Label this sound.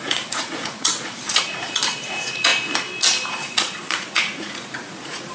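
spoon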